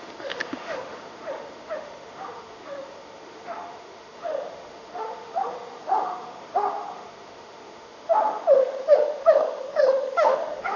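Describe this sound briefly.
Petit Basset Griffon Vendéen hound baying while following game on scent, in a run of barks.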